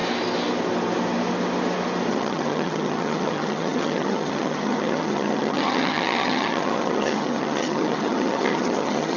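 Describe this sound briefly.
Steady, loud machinery drone of a trawler's deck, with light rattling and clanking over it as the catch is emptied from the net.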